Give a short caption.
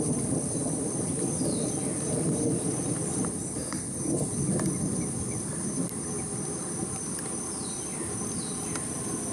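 Insects droning steadily at a high pitch, with a repeating pulsed insect call underneath, over a low outdoor rumble.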